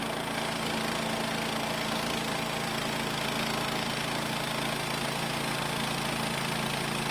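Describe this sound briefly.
Woodland Mills HM130 portable bandsaw mill running steadily, its gas engine driving the band blade through a pine driftwood log.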